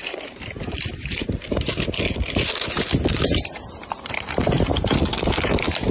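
Wind buffeting the phone microphone, with the rustle and crinkle of a foil-laminate herbicide bag being handled, loudest in the second half.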